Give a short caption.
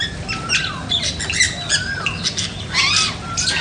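Birds squawking over and over in short harsh calls, with brief whistled, gliding notes in between.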